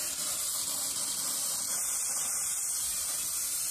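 Hairspray being sprayed onto hair in one continuous, steady hiss that holds without a break.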